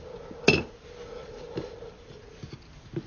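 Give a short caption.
Clear acrylic card display stands being handled and set down on the table: rubbing and scraping with sharp plastic clicks and knocks.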